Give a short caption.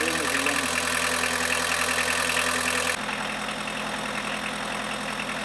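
Car engine idling steadily, heard in several spliced stretches.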